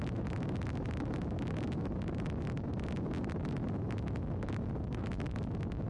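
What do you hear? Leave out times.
Skater catamaran powerboat running at speed on twin Mercury outboards: a loud, steady rush of engine and water noise, heavily buffeted by wind on the microphone.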